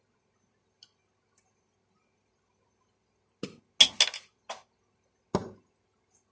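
Five sharp clinks and knocks of kitchen containers being handled on a table, starting about three and a half seconds in, the loudest about halfway through.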